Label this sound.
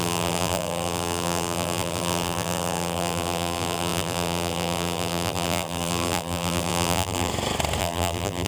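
lawn tractor engine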